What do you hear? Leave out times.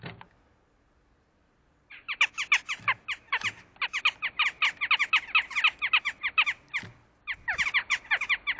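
A pair of western jackdaws calling together in a duet.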